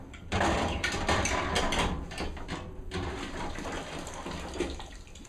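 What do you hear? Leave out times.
Glass canning jars being set into a wire jar rack in a stainless steel canning pot, clinking and knocking against the metal and each other in several short clusters.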